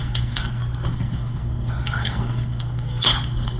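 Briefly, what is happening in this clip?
Wet chewing and biting on lime and lemon wedges.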